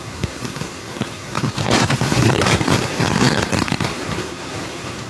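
Close-miked chewing of crunchy fried street food: a dense run of crackling crunches lasting about two and a half seconds, loudest in the middle, then fading.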